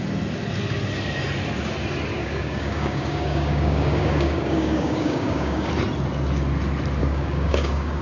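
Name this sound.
engine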